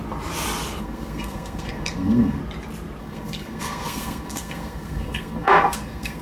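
Eating at a table with chopsticks and small bowls: soft clicks of chopsticks against the bowls and quiet chewing and slurping. A brief low hum comes about two seconds in, and a few short, louder sounds follow in the second half.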